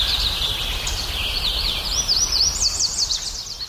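Songbirds chirping in a steady run of quick rising and falling notes over a faint low rumble, fading out near the end.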